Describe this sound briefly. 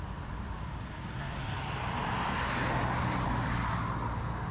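Motor vehicle running on the road, a steady low engine rumble with road and wind noise.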